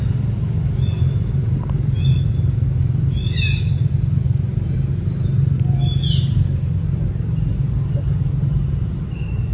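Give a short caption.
Birds calling in the trees.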